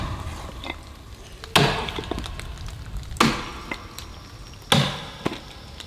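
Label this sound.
knocks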